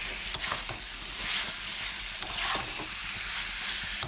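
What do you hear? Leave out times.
Chicken pieces and diced potato frying and sizzling in a kadai on a gas stove, stirred with a metal spatula: steady sizzle with frequent scrapes and clinks of the spatula against the pan.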